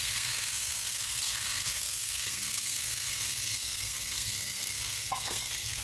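Cut green vegetables sizzling as they are stir-fried in a hot wok over a gas burner, a steady loud hiss that cuts off suddenly near the end.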